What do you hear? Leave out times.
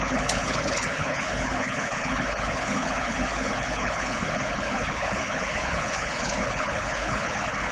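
Steady, even rushing background noise with a faint low hum.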